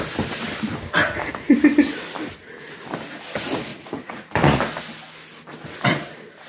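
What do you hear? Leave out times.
Two people grappling on foam floor mats: irregular scuffling and dull thuds of bodies and gloves hitting the mat.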